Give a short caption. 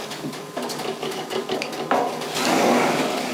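Metal baking trays clinking and scraping in a gas oven as they are pulled out on the racks.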